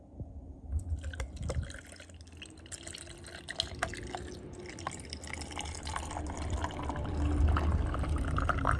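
Creamy strawberry horchata poured in a stream into a glass of ice and sliced strawberries. It starts about half a second in, splashing over the ice with many small clicks, and grows louder as the glass fills.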